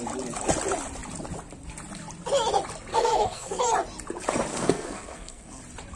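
Water splashing and sloshing as children kick and wade in a shallow inflatable paddling pool, with a few short voice sounds from a child about two and a half to three and a half seconds in.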